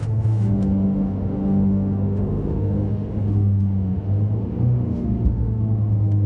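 Ford Mustang EcoBoost's 2.3-litre turbocharged four-cylinder running through an un-catted MRT off-road turbo-back exhaust, heard from inside the cabin while driving: a loud, steady low exhaust drone with little change in pitch.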